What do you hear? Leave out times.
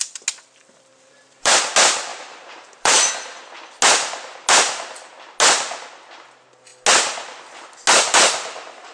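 Pistol shots fired in quick strings, often in pairs, about twenty in all with short pauses between strings. Each shot has a brief ringing tail.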